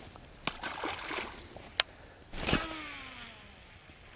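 A small splash about a second in, a sharp click, then a cast: the Quantum Team KVD baitcasting reel's spool whirring as line pays out, its whine falling in pitch over about a second as the spool slows.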